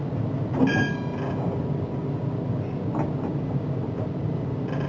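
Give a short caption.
Tram running slowly out of its depot, heard from the driver's cab: a steady electric drive hum and rolling rumble.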